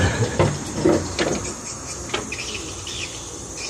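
A few sharp knocks in the first second and a half, then faint bird chirps over a soft background of insects.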